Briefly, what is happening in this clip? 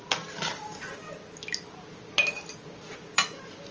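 Metal spoon clinking against a metal pot and a glass jar while liquid is spooned out.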